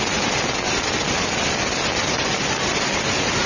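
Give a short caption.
Small stream in spate after days of continuous rain: fast, muddy floodwater rushing in a steady, unbroken wash of noise.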